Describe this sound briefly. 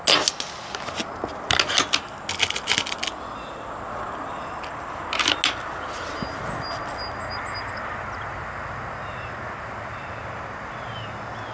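Crosman Prospect .22 PCP air rifle being handled.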